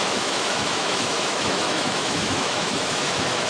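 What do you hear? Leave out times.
Heavy rain pouring down on a car's roof and windows, a loud, steady rush.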